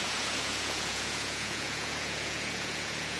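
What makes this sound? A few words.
weir water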